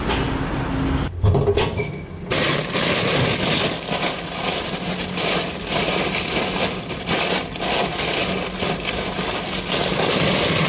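A few knocks, then a long stretch of close, crackling rustling and crinkling of things being handled and rummaged through.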